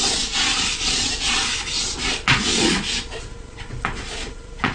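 White chalk scraping across a blackboard in long drawing strokes, with a sharp tap of the chalk about two and a half seconds in; the strokes die away over the last second and a half, leaving a few light taps.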